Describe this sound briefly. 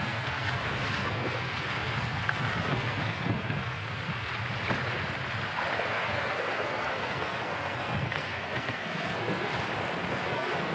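Whitewater rapids rushing and splashing loudly and steadily around a canoe running through them.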